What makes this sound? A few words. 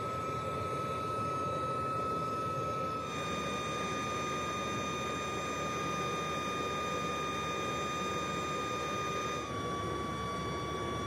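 furnace blower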